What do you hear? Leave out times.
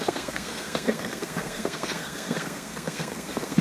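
Footsteps crunching in fresh snow at a steady walking pace, one step after another.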